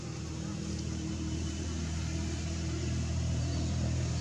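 An engine running steadily with a low hum, its pitch shifting slightly about halfway through.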